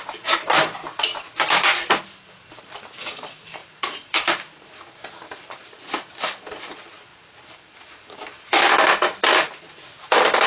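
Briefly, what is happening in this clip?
Mallet tapping plywood pieces together on a workbench.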